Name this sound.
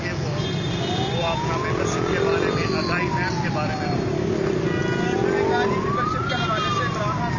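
siren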